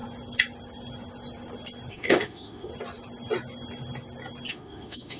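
Light, scattered clicks and taps of a spoon on a plastic plate and clam shells being handled while eating, about eight in all, the sharpest about two seconds in.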